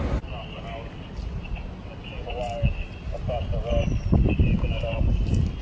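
Outdoor ambience with faint, distant voices and a steady high-pitched hum, and one brief knock just after the middle.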